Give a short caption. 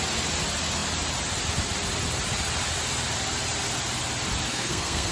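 LaserWash M5 touchless car wash blasting high-pressure water jets over a car.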